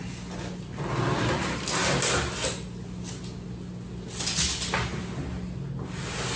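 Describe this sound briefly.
Plastic knocks, clatter and rustling as a new Midea twin-tub washing machine is unpacked and its lid and plastic parts are handled.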